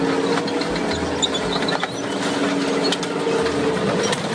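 A tracked tank running as it climbs onto and crushes a minivan: a loud, steady engine and track noise with a droning hum and scattered sharp clicks and cracks.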